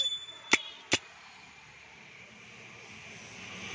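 Three sharp metallic strikes in the first second or so, the first with a high ringing tone that dies away about a second in, typical of small hand-held percussion accompanying a bhajan. After that only a faint steady hiss.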